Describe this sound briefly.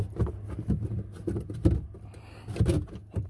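Irregular knocks, bumps and rustling of handheld camera handling and a hand against the jet ski's hull and plastic tank, over a steady low hum.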